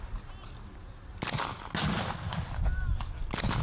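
Three rifle shots, each a sharp crack with a trailing echo: the first about one and a half seconds in, the second half a second later, the third near the end.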